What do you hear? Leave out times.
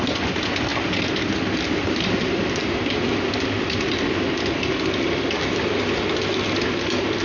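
Model railway goods train running along the track.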